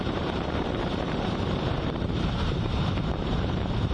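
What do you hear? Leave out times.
Steady motor drone with a low hum that shifts in strength now and then, mixed with heavy wind rushing over the microphone.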